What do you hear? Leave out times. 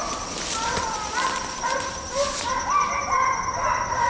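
Deer hounds baying in many short, overlapping calls as they run a deer they have just jumped, a sign that they are on a hot track.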